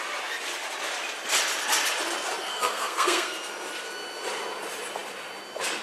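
Covered hopper cars of a CSX freight train rolling past at close range, the wheels clacking with several sharp clanks over the rail joints and a faint wheel squeal. The rumble slowly fades as the last car passes and moves away.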